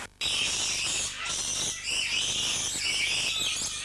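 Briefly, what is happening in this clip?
Aviary birds calling over a steady background hiss.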